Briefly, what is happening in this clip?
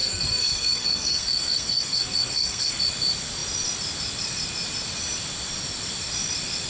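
Insects chirping in a steady high chorus.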